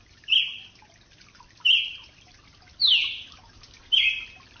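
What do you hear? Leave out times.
Brazilian tanager (tiê-sangue) calling.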